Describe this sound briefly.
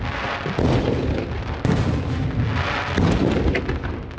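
Fireworks display: aerial shells bursting. It opens with a dense crackling hiss.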